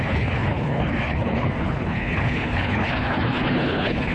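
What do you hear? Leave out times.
Suzuki GSX-R1000 sportbike being ridden at speed: loud, steady wind rush over the microphone with the engine's drone underneath.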